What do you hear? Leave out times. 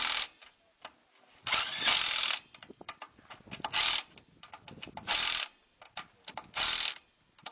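Impact wrench hammering in about eight short bursts, one after another, as it runs the lug nuts on an off-road race car's wheel.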